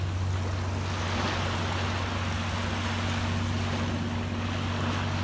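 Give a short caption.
Small waves washing up and drawing back on a sandy beach.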